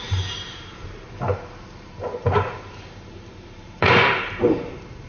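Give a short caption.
Parts of a hand-crank meat grinder being handled on a wooden table: a series of separate knocks and clatters.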